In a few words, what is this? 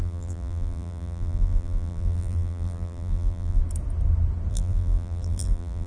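computer mouse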